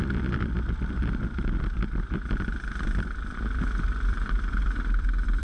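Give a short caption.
Racing kart engine running at speed, heard from on board the kart.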